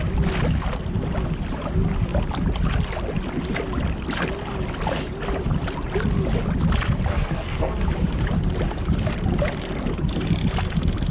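Lake water lapping and slapping against a trolling kayak's hull, with a faint whine that rises and falls in a steady rhythm, a little under twice a second.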